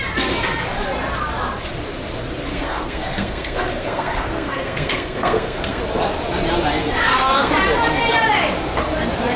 大溪黃昏市場, 桃園市大溪區 - Traditional dusk market
Traditional dusk market
Taoyuan City, Taiwan, 9 August, 15:58